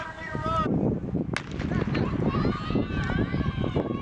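A single sharp crack one and a half seconds in, the starting signal for a sprint race. It is followed by a busy mix of spectators' voices and outdoor noise as the runners get away.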